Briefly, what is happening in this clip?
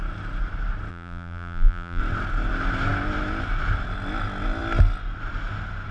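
160 cc four-stroke pit bike engine being ridden hard, its revs rising and falling.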